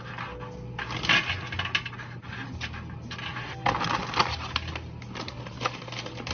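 Light clicks and clatter of small hard things, cookies and decorating supplies, being handled on a kitchen counter, with a few sharper clicks about a second in and again about four seconds in.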